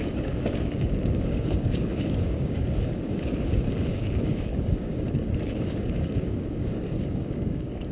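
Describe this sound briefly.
Mountain bike riding fast down a gravel singletrack: tyres rumbling over loose stones with the bike rattling and clicking over the bumps.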